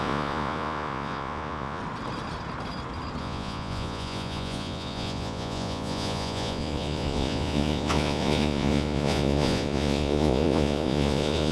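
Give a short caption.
Road traffic passing, with a Tatra K2YU articulated tram running along its tracks.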